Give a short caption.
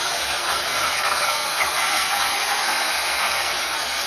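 Portable band saw running and cutting through square metal tubing, a steady straight cut through the tube.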